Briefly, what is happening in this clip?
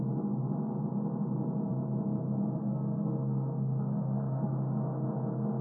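A gong played in reverse: a dense, steady wash of many overlapping ringing tones, with no distinct strikes.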